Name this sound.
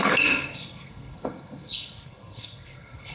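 spoon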